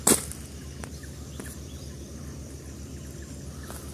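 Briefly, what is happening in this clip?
Footsteps on rough, stony ground, heard as scattered clicks and scuffs over a low steady hum.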